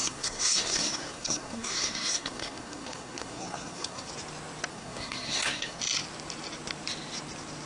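Camera handling noise: scratchy rustles and scattered sharp clicks as the camera is moved about, over a faint steady hum.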